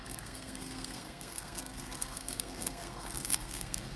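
Crisp fried potato chips crackling faintly as they are handled, with scattered small crackles and one a little louder about three and a half seconds in.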